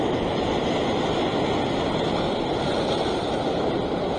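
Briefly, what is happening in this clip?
Sea waves breaking and washing over rocks: a steady rushing surf that swells and eases.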